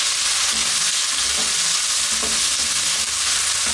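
Chopped tomatoes and curry leaves frying in oil in a non-stick wok with a steady sizzle, stirred with a wooden spatula.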